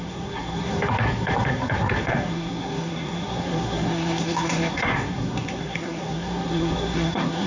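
Serving utensil clinking and scraping against a pot and bowl as lamb stew is dished up, with soft splashes of broth. There is a quick run of clinks about half a second in and a few single knocks later, over a steady low hum.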